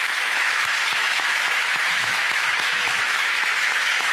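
A large audience applauding: steady, dense clapping with a few voices faintly beneath it.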